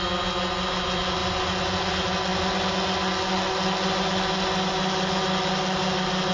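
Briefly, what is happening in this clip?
DJI quadcopter's electric motors and propellers whining steadily at close range, heard from the camera carried on the drone in flight.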